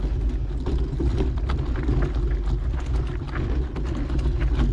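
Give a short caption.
Steady low rumble of wind buffeting the microphone and mountain bike tyres rolling over a dirt trail during a ride, with scattered clicks and rattles from the bike.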